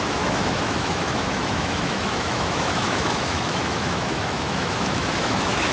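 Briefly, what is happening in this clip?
Steady rushing of a fast-flowing stream tumbling over rocks.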